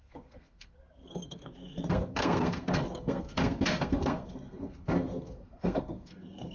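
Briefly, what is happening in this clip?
Irregular knocks and clatter of hard objects being handled.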